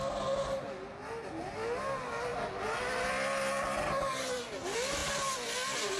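Drifting pickup truck's engine revving hard, its pitch dipping and climbing again several times as the throttle is worked, over the hiss of the spinning rear tyres.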